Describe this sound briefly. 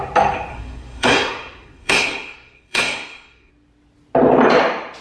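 Hammer tapping a drill chuck up onto the 33 JT taper of a drill press spindle to seat it: about five sharp metallic knocks with a brief ring, the third the loudest.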